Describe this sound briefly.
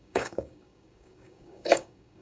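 Fingers pressing and kneading a stiff PVA-glue slime, giving about eight short, sharp clicks and pops spaced irregularly, with near silence between. The maker puts the stiffness down to the slime being overactivated.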